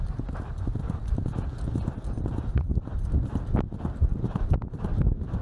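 A horse galloping on grass turf, its hoofbeats thudding in a fast, continuous rhythm, heard up close from the saddle.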